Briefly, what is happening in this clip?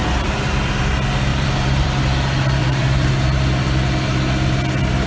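Branson 5025C compact tractor's diesel engine running steadily while driving along a lane.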